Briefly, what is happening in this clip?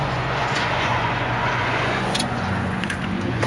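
Clicks and knocks from handling the car's glove box and interior trim over a steady low hum.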